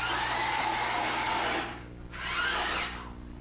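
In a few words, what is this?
toy motor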